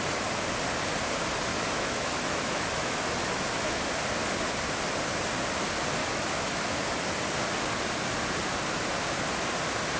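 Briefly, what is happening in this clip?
Kuang Si Falls, a tiered waterfall cascading over rock ledges: the steady, even rush of falling water.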